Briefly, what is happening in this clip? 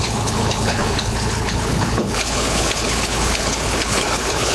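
Fishing boat's engine and deck machinery running steadily, with a low hum under a rushing hiss of wind and water.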